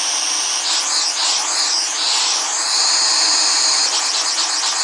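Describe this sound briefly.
3D-printed nutating-disk air engine starting up on low-pressure compressed air: a steady hiss of air.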